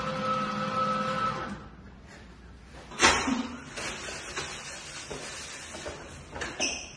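Automatic paper towel dispenser's motor whirring for about two seconds as it feeds out a towel, then stopping. A sharp snap follows about two and a half seconds in, and paper towel rustles later on.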